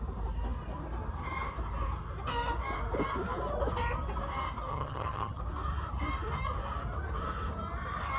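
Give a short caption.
Hens clucking in rapid, steady chatter.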